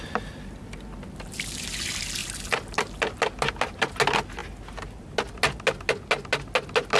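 Water pours off a bowl of bait through a round mesh sieve. Then a plastic bowl is knocked sharply against the sieve's rim again and again, about twenty knocks in two quick runs, to shake out what is left.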